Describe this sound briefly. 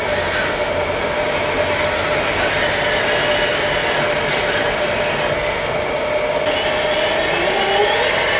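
Hydraulic pump and valves of a Kabolite K350-200 RC hydraulic excavator running with a steady whine.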